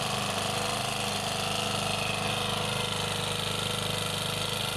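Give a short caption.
Small petrol generator engine running steadily.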